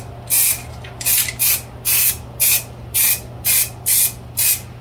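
Can of water-based spray paint sprayed in short hissing bursts, about two a second, each a quick tap on the nozzle.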